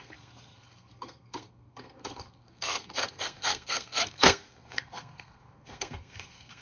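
Yellow DeWalt cordless drill/driver driving a small screw into a wiring terminal block: a run of quick clicks, about six a second, ending in one loud click about the middle, with scattered clicks of tools and parts being handled.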